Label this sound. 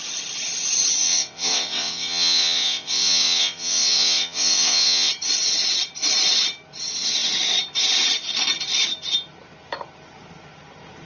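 filing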